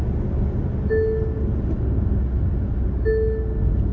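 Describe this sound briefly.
Car driving at highway speed: steady road and engine noise.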